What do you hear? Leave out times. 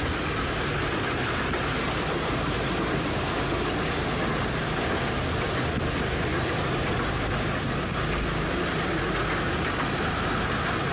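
Ride aboard a small narrow-gauge sightseeing trolley car: the steady, loud running noise of its wheels on the rails and its drive as it travels along the track.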